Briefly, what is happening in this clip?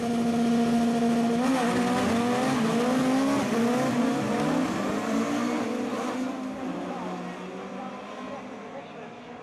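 Several rallycross cars on a start line holding their engines at high revs together.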